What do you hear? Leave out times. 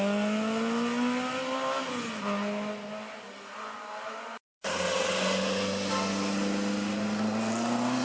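Race car engine approaching and driving through a hairpin on a hill climb, getting louder, its revs rising and dropping through gear changes. After a short cut, an engine is heard accelerating again with climbing revs.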